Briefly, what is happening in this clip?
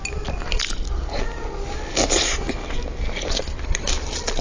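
Close-miked eating sounds of a soft bread bun dipped in milk.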